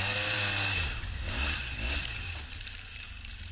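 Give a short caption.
Small off-road vehicle engine driving through snow, its pitch rising and falling several times as the throttle is worked, over a steady high whine.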